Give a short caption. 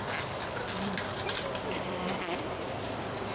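A honeybee colony humming steadily inside the hive, heard close up at the entrance.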